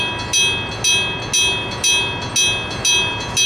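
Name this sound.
level crossing bell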